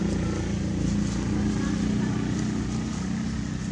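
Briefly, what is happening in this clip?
A steady low mechanical hum, like a motor running, with indistinct voices in the background.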